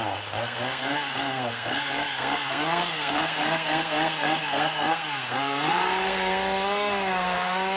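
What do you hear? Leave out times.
Ryobi 14-inch chainsaw cutting into a large pumpkin.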